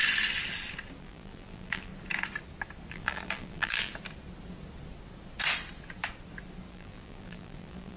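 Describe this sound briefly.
Die-cast metal model cars being handled: scattered clicks and taps of small metal and plastic parts against fingers.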